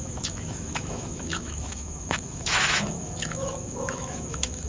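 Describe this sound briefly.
Hand-peeling a dalandan (Philippine sour orange): scattered soft clicks of the rind.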